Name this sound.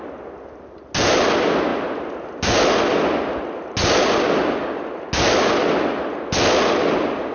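rifle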